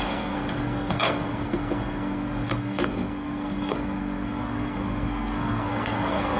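A few sharp clicks and taps of seasoning containers and utensils being handled, over a steady low hum, with a soft hiss building near the end.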